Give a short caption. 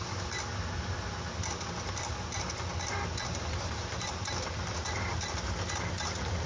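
Desktop cutting plotter fitted with a marker pen, drawing PCB traces on paper. Its stepper motors whir steadily as the pen carriage shuttles along the rail and the rollers feed the paper back and forth, with frequent short clicks throughout.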